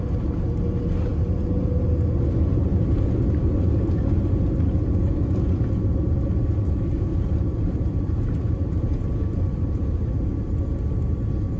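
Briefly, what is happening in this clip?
Cabin noise inside a Boeing 787-9 on its landing rollout: a loud, deep rumble of the engines and the wheels on the runway, easing off gradually as the airliner slows.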